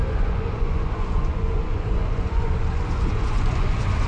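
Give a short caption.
Bus engine idling: a steady low rumble.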